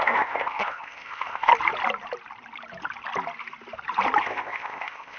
nida pier hydrophone under water - Nida pier hydrophone under water
Recorded in Lithuania in October 2008.